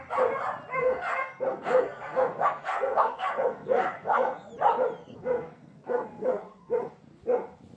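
A dog barking over and over in a steady run of short barks, about two a second.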